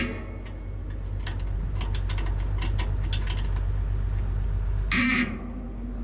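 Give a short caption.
Excavator diesel engine idling with a steady low hum, over light clicks and taps of a spanner loosening a bolt on a steel tank saddle.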